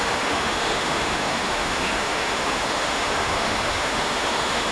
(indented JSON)
{
  "title": "大武鄉加津林溪, Taitung County - On the river bank",
  "date": "2018-04-13 16:48:00",
  "description": "On the river bank, Bird call, Stream sound, Dog barking\nZoom H2n MS+XY",
  "latitude": "22.41",
  "longitude": "120.92",
  "altitude": "43",
  "timezone": "Asia/Taipei"
}